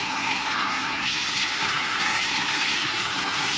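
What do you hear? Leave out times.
Thirty-year-old Kioritz hammer-knife mower running steadily, its flail rotor shredding thick Simon bamboo culms, with a steady whine over the engine noise.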